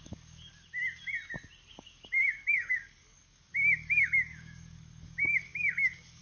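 A bird calling over and over: pairs of short arched chirps, one pair about every second and a half, over a low steady rumble.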